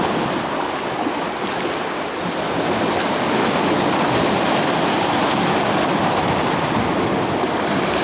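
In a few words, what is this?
ocean waves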